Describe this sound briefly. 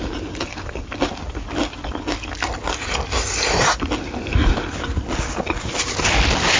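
Close-up eating sounds: fried chicken and rice being bitten, crunched and chewed.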